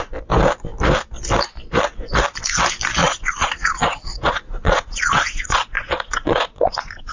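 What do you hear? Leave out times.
Ice cubes dusted in green powder being bitten and chewed, a dense run of sharp, crunchy cracks one after another.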